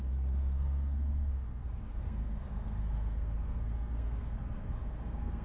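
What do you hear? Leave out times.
Car driving along a city street in traffic.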